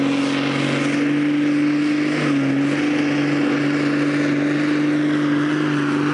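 Tractor-pulling tractor's engine running flat out at high, steady revs, loud and unbroken, its pitch dipping slightly about two seconds in.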